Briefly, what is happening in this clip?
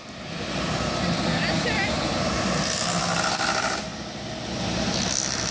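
Engine-driven shingle saw at work.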